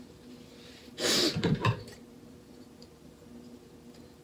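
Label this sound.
hair clip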